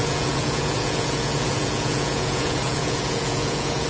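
Steady mechanical hum with an even hiss, as of a small motor running.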